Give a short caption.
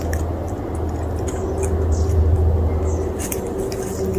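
Scattered faint, crisp crackles from a cat in dry undergrowth, over a steady low hum.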